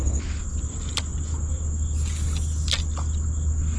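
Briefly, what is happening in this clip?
Steady high-pitched buzz of insects calling along the riverbank.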